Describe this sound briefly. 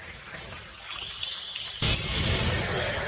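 Outdoor forest background noise with a faint bird chirp or two.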